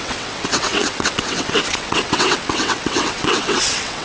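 Marker pen scratching across paper in a run of short, irregular strokes as letters are written out by hand.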